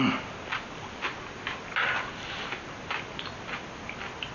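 Someone chewing a mouthful of fresh salad with raw cucumber and radish, giving a string of short, crisp crunches at uneven spacing, about two a second.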